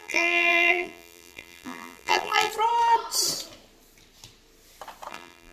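A child's voice singing out two short vocalised phrases, the first with a single held note about half a second long. A few faint clicks follow near the end.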